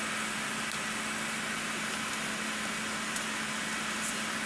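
Steady Airbus A380 passenger-cabin noise on the ground: an even hiss with a constant low hum, and a single sharp click about a second in.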